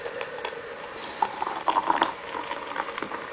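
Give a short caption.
Beer from a Heineken 5-litre mini keg sputtering and fizzing through a thin tube into a glass, which fills mostly with foam.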